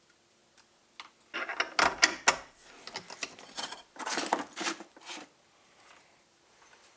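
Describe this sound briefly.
Irregular clinks, knocks and scrapes of steel workpieces and tools being handled on a steel bench, with a faint steady hum underneath.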